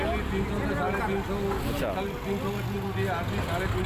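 A motor vehicle engine idling steadily, under indistinct voices of people around.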